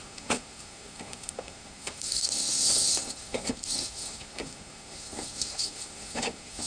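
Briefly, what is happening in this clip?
Small clicks and rattles of fingers and a small tool handling the gears and chassis of a Fleischmann H0 model locomotive.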